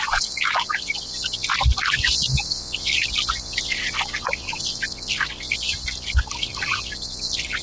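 Small waves lapping against a plastic kayak's hull in quick, irregular plinks and gurgles, with a couple of dull thumps, over a steady high-pitched chorus of cicadas from the shore.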